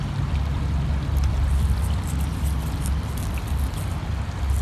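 Creek water running steadily under a low, buffeting rumble of wind on the microphone, with a few faint clicks.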